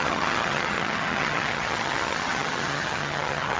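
Steady road-traffic noise, an even hiss with a faint low engine hum of buses and cars, which cuts out abruptly for a moment near the end.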